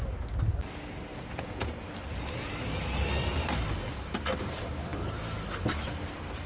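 Low steady rumble of a sailing yacht's engine running, with a few sharp clicks and knocks.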